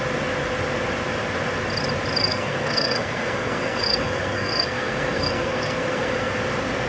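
A cricket chirping: about seven short, high chirps at uneven intervals from about one and a half seconds in, over a steady background hiss with a faint hum.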